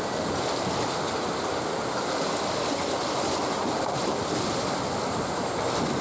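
Wind buffeting the microphone over a steady wash of harbour water, with a few brief thumps.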